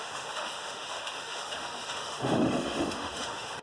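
Rain falling steadily, with a loud rumble of thunder about two and a half seconds in that fades over about a second; the sound cuts off abruptly just before the end.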